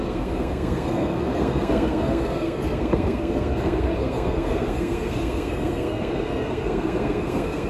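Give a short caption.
New York City subway train running through an underground station: a steady loud rumble of wheels on rails with faint high tones above it.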